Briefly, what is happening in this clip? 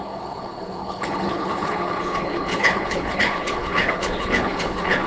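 Homebuilt pipe-gantry CNC's servo motors driving its axes through a program.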